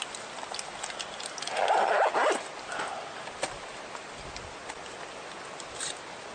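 A zip on a small fabric first-aid pouch pulled in one rasping stroke about one and a half seconds in, amid light clicks and rustling as the kit is handled.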